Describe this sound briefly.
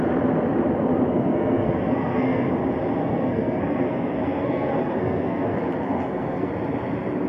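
Jet noise from a Boeing 747-400 freighter's four turbofan engines at takeoff climb power: a steady rumbling noise that slowly fades as the aircraft climbs away.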